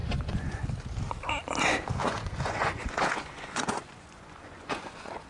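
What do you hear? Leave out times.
Footsteps crunching irregularly on loose gravel.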